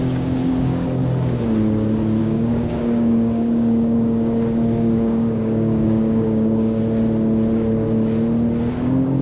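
Sea-Doo Fish Pro Trophy jet ski's three-cylinder engine running at steady cruising speed over choppy water, with water rush under the hull. The engine note drops a little about one and a half seconds in and rises slightly near the end.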